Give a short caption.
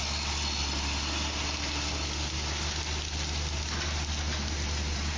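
Heavy diesel engines of an excavator and a dump truck running steadily, with a deep low rumble.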